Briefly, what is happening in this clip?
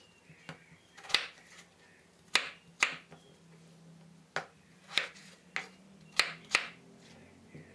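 Kitchen knife cutting peeled raw potatoes into chunks on a wooden cutting board.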